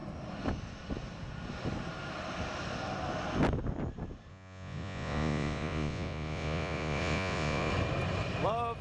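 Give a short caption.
Jet airliner engines: the loud roar of a rear-engined MD-80-series jet climbing out after takeoff, broken off by several abrupt cuts.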